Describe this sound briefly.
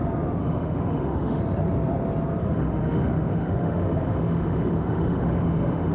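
Police cruiser driving fast, with a steady drone of engine and tyre noise and a siren wailing slowly up and down behind it.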